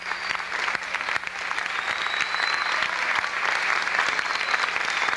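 Theatre audience applauding, many hands clapping steadily, growing a little louder about one and a half seconds in.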